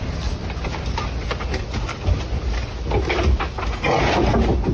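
A puppy mouthing and chewing a rope toy: faint scattered rustles and clicks, with a louder rustling about four seconds in.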